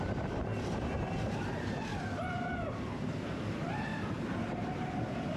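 Theme-park ride vehicle running along its track in the dark: a loud, steady noise with wavering higher tones over it.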